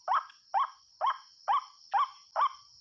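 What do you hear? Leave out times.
Recorded white-breasted waterhen (ruak-ruak) calls played through a mini horn loudspeaker as a trapping lure.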